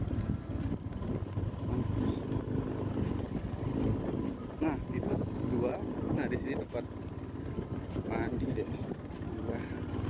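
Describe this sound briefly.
Motorcycle engine running steadily while riding at low speed.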